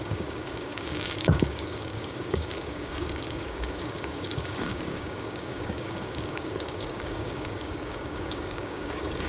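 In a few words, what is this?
hatchet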